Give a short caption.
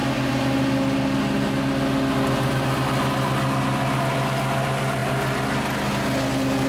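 Engine of a Gravely zero-turn riding mower running steadily at working speed while mowing grass.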